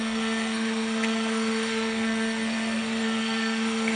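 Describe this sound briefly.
Homemade CNC engraver running steadily, its spindle carving a block of carving wax with a small engraving bit: a constant motor hum with a higher whine over a steady cutting hiss.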